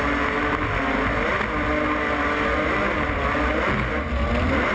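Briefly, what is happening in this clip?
Offshore racing powerboat's engines running flat out, loud and steady, their pitch wavering up and down as the hull rides the waves, over a rushing hiss of spray and wind, with a few brief thuds.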